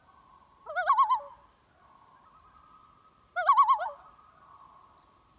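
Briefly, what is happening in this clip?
Common loon tremolo calls.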